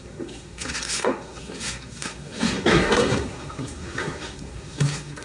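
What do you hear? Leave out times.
Hands handling small objects on a wooden table top: scattered light knocks, taps and rustles.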